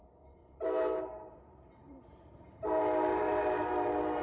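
Norfolk Southern freight locomotive's air horn: a short blast about a second in, then a long loud blast from near three seconds in, over the low rumble of the train. Together with the long blast just before, this is the closing short-and-long of the long-long-short-long grade-crossing signal.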